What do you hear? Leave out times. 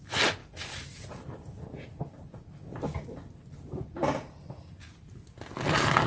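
A sponge squeezed and swished by hand in a sink of thick Ajax dish-soap foam, rinsing out the paste. It makes irregular squelches and sloshes of sudsy water.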